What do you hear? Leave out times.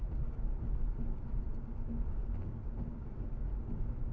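Silence.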